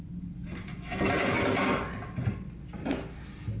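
An aluminum rocket-motor nozzle carrier with a rubber O-ring in its groove is pushed by hand into the motor case tube, rubbing and scraping as the ring squeezes in. The main push runs for about a second, followed by a few shorter shoves. This is a test fit with a single O-ring.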